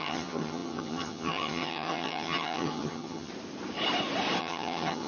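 Spinning reel being wound in three short spells of about a second each, whirring under the load of a heavy hooked fish, with a few faint knocks between.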